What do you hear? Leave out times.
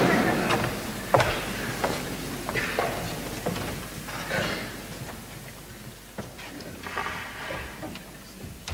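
Lull on a concert stage between tunes.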